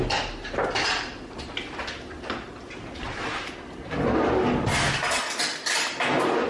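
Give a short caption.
A spatula stirring and scooping strawberries and cream in a mixing bowl.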